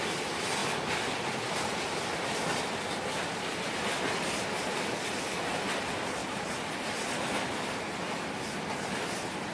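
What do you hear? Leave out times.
Covered hopper cars of a freight train rolling past: a steady rumble of steel wheels on rail, with irregular clicks as the wheels cross rail joints.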